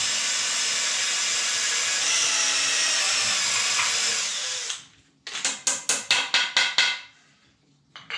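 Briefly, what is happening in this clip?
Cordless drill driven into wooden slats in several bursts: a short one, another short one.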